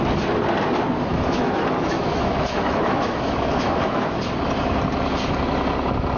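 1978 John Deere 336 wire-tie square baler running off a tractor's PTO: a steady mechanical clatter from the driveline, flywheel and gearbox over the tractor engine's drone, with frequent metallic clicks and rattles.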